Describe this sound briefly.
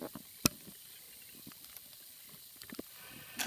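Scattered short splashes and sharp knocks from a water snake caught on a line, twisting at the surface of shallow water, over a faint steady hiss.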